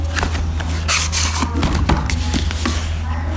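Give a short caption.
Scrapes, taps and rustling of a cardboard phone box and its plastic wrapping being handled and opened, with a steady low hum underneath.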